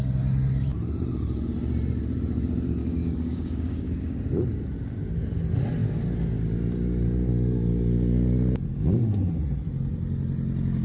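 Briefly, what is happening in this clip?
A string of motorcycles riding past one after another, among them a Honda Gold Wing touring bike. Their engines are heard accelerating away, with the pitch sweeping up and down as they pull off and shift gears, and between passes some run steadily at low revs.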